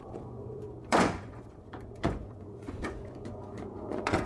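Plastic knocks and clunks as a Ford F-150 taillight assembly is worked loose from its mounting in the truck bed's side, three sharp ones about a second apart, the first the loudest. A low steady hum runs underneath.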